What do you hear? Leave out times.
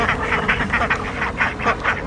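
A flock of Indian Runner ducks quacking continuously, many short calls overlapping.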